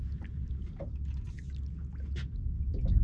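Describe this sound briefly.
Sea water lapping and splashing against a small boat's hull, with wind rumbling on the microphone and a scattering of light clicks.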